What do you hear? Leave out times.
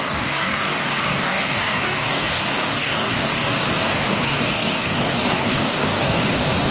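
Boeing 737 Classic's CFM56-3 turbofans running at taxi power: a steady jet rush with a high fan whine.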